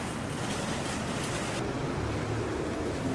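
Shopping cart wheels rolling over a tiled floor: a steady, noisy rumble that shifts in tone about one and a half seconds in.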